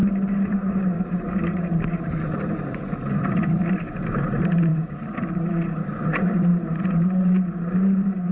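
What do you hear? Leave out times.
Riding noise of a bicycle picked up by a camera mounted on the bike.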